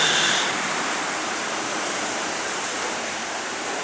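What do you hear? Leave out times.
Shonan Monorail suspended monorail train standing at the platform, its onboard equipment giving a steady rushing hum with high, thin whining tones.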